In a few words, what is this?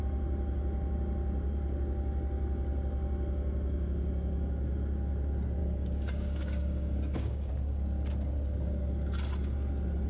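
heavy machinery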